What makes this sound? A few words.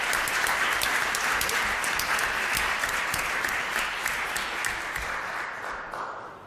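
applause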